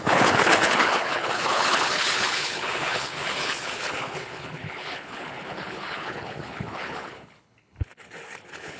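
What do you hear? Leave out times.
Ground spinner firework (chakri) hissing loudly as it spins and throws sparks.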